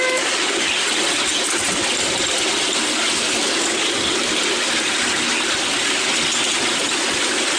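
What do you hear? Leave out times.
Ride-on miniature railway train hauled by a battery-electric BR class 20 model locomotive, running along the track with a steady rumble and rattle of wheels on rail. It opens with a brief horn toot.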